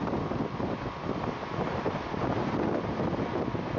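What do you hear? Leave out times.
Wind buffeting the microphone on the deck of a ship under way, over a steady low hum and the wash of the sea.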